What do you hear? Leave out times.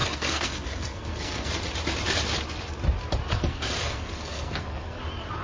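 Hands pressing and patting a ball of pastry dough flat on a floured metal baking tray.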